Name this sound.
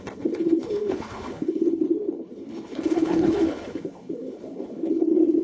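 pigeon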